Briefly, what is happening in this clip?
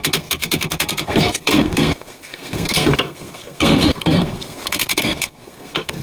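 Steel open-end wrench loosening a rusty nut on a suspension bushing bolt in short strokes.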